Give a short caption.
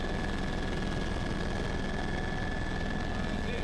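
Helicopter cabin noise in steady flight: engine and rotor running loud and unchanging, with a steady high whine over the rumble.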